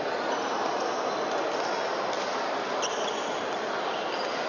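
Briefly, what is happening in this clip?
Busy badminton hall: a steady, echoing murmur of many voices, with scattered sharp shuttlecock hits and short high sneaker squeaks on the wooden court floor.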